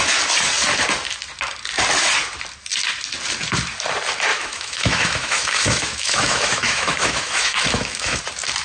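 Crinkling and crackling of something being handled, with scattered small clicks and a few sharper knocks.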